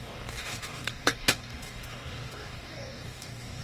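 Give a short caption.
Chrome shower parts handled on a tabletop: a few light knocks and clicks as pieces are set down and moved.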